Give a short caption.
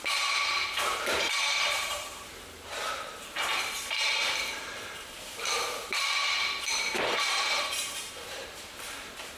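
A loaded barbell with bumper plates clanking during repeated cleans.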